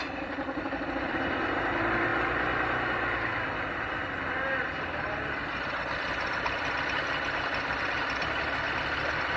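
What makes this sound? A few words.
outboard motor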